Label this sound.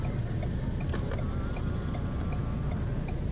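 mirror motor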